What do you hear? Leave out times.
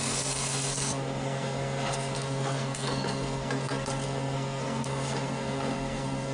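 Hot oil sizzling in a metal kadai on a gas stove, with a metal spatula scraping and knocking against the pan.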